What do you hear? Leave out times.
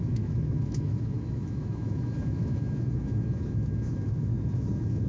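Steady cabin drone of an ATR 72-200 turboprop airliner in flight, its propellers and engines giving a deep constant hum.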